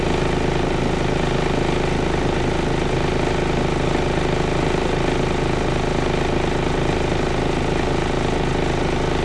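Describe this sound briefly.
The five-cylinder engine of a Scania L94UB city bus, idling steadily while the bus stands at a light, heard from inside the passenger cabin.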